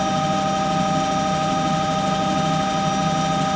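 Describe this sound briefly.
Steady drone and constant whine of a helicopter's engine and rotor system, heard from on board.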